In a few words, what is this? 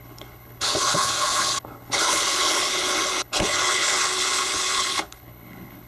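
electric screwdriver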